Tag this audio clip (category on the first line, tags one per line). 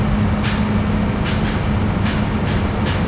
Soundscapes > Urban
grinding
machine
sbahn
industrial
sparks
railway
soundscape
clang
night
metal
Berlin
train
slow
maintenance
ambient
rail